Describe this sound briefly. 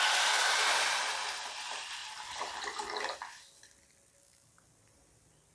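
Water poured from a steel glass into an aluminium pot of rice, moong dal and peas.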